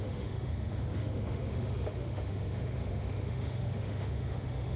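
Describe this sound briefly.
DJ class diesel-electric locomotive running with a steady low drone as the train travels along.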